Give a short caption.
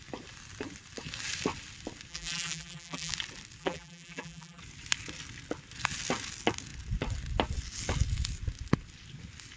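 Chopped red onion sizzling and frying in a large shallow steel pan (sac tava) over a wood fire, stirred with a wooden spoon that clicks and scrapes against the metal.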